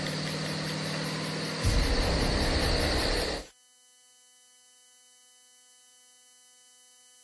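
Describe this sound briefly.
Car sounds on a TV commercial soundtrack: a vehicle running.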